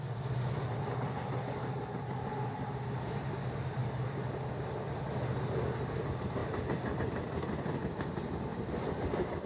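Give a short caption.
Diesel-hauled passenger train passing at speed.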